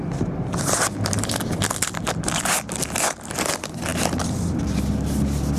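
Paper wrapper of a 2012 Gypsy Queen baseball card pack being torn open and crinkled by hand, a quick run of crackling rustles that dies down after about four seconds.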